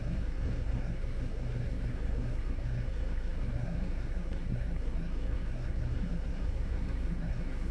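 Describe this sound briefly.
Steady low rumble of a car heard from inside the cabin.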